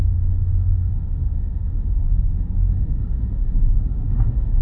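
Low, steady rumble of road and cabin noise inside a Tesla Model Y creeping in slow traffic, with a faint steady hum above it.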